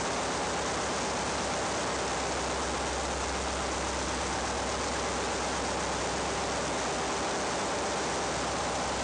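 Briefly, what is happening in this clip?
Loud, steady din of ship's engine-room machinery running, a dense continuous noise with a few steady hum tones.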